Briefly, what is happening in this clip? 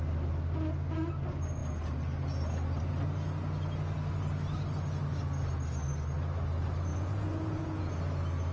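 Caterpillar D7G crawler bulldozer's diesel engine running steadily under load as the blade pushes rock and dirt, with a wavering squeal and scattered clatter over the engine drone.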